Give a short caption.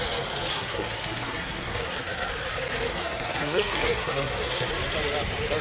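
Several people talking in the background outdoors, over a steady low rumble.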